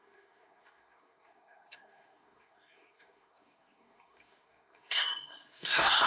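A metal yoyo gives one sharp clang with a short ringing tail about four and a half seconds in, as the trick goes wrong and a yoyo falls. Loud irregular clattering bursts follow near the end. Before that there is only a faint steady hiss.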